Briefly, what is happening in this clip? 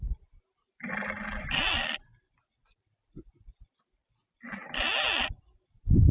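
Pan-tilt security camera's motor heard through the camera's own microphone.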